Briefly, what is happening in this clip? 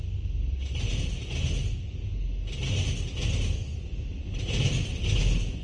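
Freight train of autorack cars rolling past: a steady rumble of steel wheels on rail.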